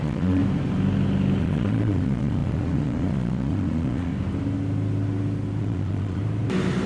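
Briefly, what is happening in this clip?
Engines of two four-wheel-drives, a Mitsubishi Pajero and a Nissan Navara ute, running as they drive slowly at low speed over rough dirt and grass.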